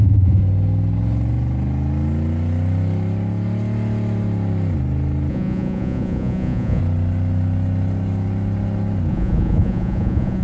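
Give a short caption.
Chevrolet 350 TBI V8 (L05) of a 1990 Silverado K2500 heard from inside the cab, accelerating at full throttle from a standstill.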